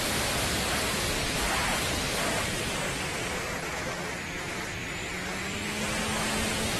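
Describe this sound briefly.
Electric motor and propeller of a Flyzone Seawind RC plane in flight, heard from its onboard camera under loud rushing air on the microphone.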